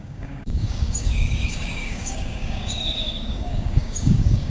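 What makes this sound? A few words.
outdoor ambience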